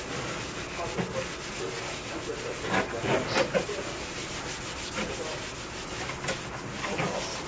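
A cloth rubbing and scrubbing over the hard rind of a whole watermelon, with a few louder strokes in the middle. Tap water starts running onto the melon at the very end.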